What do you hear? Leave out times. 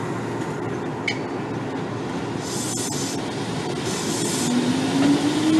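Inside a Kotoden 1300 series train, an ex-Keikyu car with resistance-controlled DC traction motors, as it pulls away from the station.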